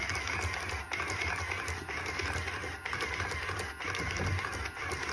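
Automatic card-dealing machine running: its small motor hums as it turns and flicks Uno cards out one after another in a rapid, steady run of clicks, with a brief lull about three and a half seconds in.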